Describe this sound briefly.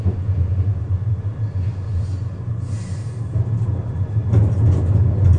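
Siemens Avenio low-floor tram running, heard from inside the driver's cab as a steady low rumble.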